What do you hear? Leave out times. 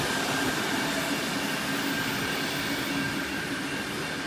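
Level crossing bells ringing at a steady rapid beat.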